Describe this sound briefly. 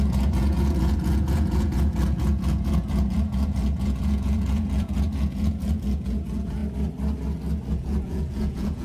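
A custom van's engine idling loudly with a steady, rapid pulsing beat, shortly after being started up.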